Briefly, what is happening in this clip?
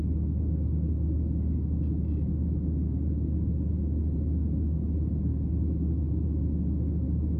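Steady cabin drone of a Boeing 737-700 in climb: its CFM56-7B engines and the rush of air, heavy in the low range with a faint steady hum above, even in level throughout.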